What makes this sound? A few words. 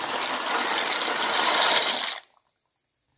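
pasta pouring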